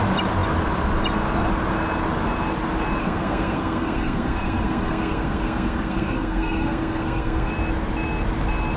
Riga, Latvia - Traffic Sound Signs